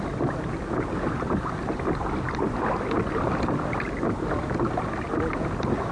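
Alboran FX kayak being pedalled along on calm water: soft, faint knocks and splashes from the pedal drive and hull, about two a second.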